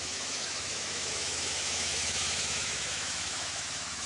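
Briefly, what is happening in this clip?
A motorcycle rides through floodwater past the microphone.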